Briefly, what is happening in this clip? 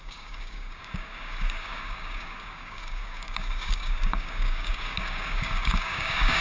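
Downhill mountain bike ridden fast over rough dirt trail, heard from a helmet-mounted camera: wind rushing over the microphone with rumbling buffeting, and the bike rattling and knocking over bumps.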